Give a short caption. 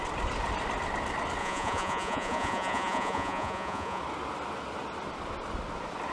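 Alco diesel locomotive passing slowly over a road crossing: engine running and wheels clacking over the rail joints.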